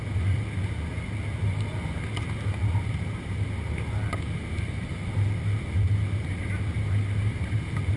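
Wind buffeting an action camera's microphone, a steady low rumble, with a few faint sharp clicks.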